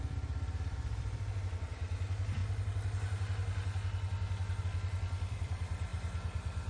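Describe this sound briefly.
Compact diesel tractor engine running steadily under load while dragging a log, a low pulsing rumble throughout.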